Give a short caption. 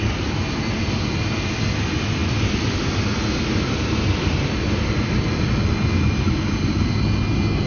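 Jet engine of a jet-powered pickup truck running at a steady whine, with several high steady tones over a deep rush, growing a little louder as the truck moves.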